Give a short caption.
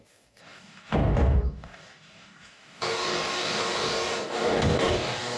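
Sheet-metal repair section knocking and clattering against the steel chassis rail as it is pushed and tapped into place.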